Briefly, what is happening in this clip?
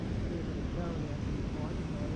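Steady loud rushing of turbulent white water churning through a canal below a dam spillway, with a deep rumble from the current.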